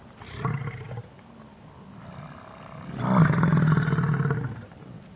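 American bison bull bellowing in the rut: a short low bellow about half a second in, then a long, loud, deep bellow starting about three seconds in and lasting over a second.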